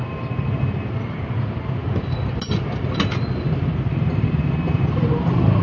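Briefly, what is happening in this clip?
Steady low background rumble like street traffic, with a few sharp clicks and knocks from pliers and side cutters handling the tower fan's plastic housing and wiring.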